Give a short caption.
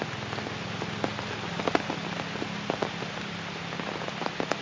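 Steady rain falling on leaves and branches, a constant hiss with many separate drops hitting close by.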